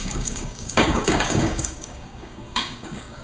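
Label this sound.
dog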